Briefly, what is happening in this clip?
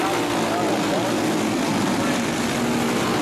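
A pack of racing kart engines running at speed around a dirt oval, several engine notes overlapping, their pitch rising and falling as the karts lift and accelerate through the turns.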